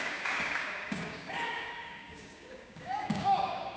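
A group of young people's voices and calls echoing in a large sports hall, with a dull thump about a second in and a louder one with a short shout near the end.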